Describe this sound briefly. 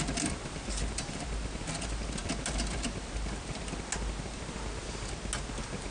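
Royal manual typewriter's typebars and keys clicking and knocking lightly at irregular moments as a cat paws at them, with soft brushing in between.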